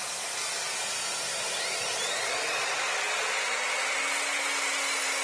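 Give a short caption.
Evolution R255 SMS sliding mitre saw.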